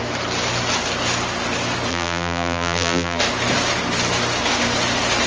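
Crinkling and rustling of a plastic bag and shredded Easter grass as the grass is poured from the bag into a glass bowl, with a few faint ticks and a steady low hum underneath.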